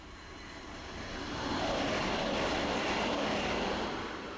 Sound effects > Vehicles
Tram 2025-10-27 klo 20.12.59
Finland, Public-transport, Tram